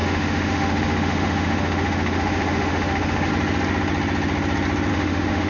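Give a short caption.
Diesel engine of a raw clay brick-making machine running steadily, with a fast, even beat.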